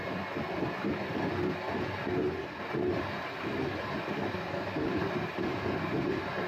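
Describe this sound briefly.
Electric hand mixer running steadily at constant speed, its twin wire beaters churning thin cake batter in a plastic bowl.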